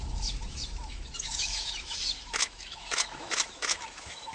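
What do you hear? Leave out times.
Field sound at a waterhole.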